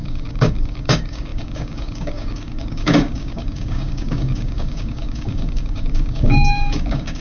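Tram standing still, its onboard equipment humming steadily, with a few sharp clicks in the first half. Near the end comes a brief clatter with a short beep.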